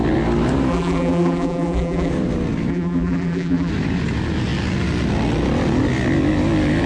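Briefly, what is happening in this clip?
MX2 motocross bike engine heard from a camera on the bike, revving up and down again and again as the rider accelerates, shifts and brakes through the corners of a dirt track.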